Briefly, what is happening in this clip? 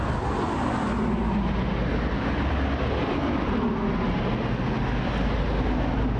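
Steady outdoor rush of wind and surf with a motor vehicle's engine going past, its pitch rising and falling, and wind buffeting the microphone.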